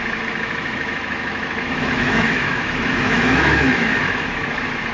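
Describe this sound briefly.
2013 GAZ Gazelle minibus's diesel engine revved while stationary.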